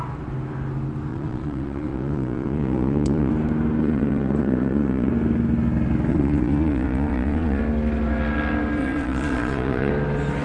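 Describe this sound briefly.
Helicopter flying low overhead, its rotor beating rapidly under the steady whine of its engine.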